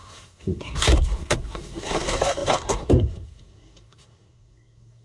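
Hands rummaging through a pile of car parts and pulling out a rubber V-belt in its cardboard sleeve: knocks, clicks and scraping for about two and a half seconds, starting just under a second in.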